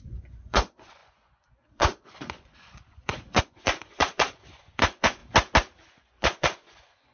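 A 9mm Glock 34 pistol fired in a rapid string of about a dozen shots: two single shots about a second apart, then quick pairs and runs of shots with short pauses between, ending with a pair about a second before the end.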